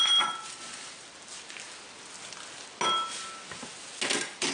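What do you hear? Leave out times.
Wooden spoon knocking against a glass mixing bowl while stirring stiff oatmeal cookie dough: about five sharp knocks, the first few with a short glassy ring, and soft scraping of oats between them.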